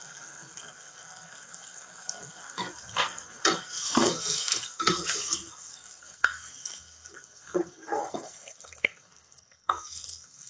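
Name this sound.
stirring pot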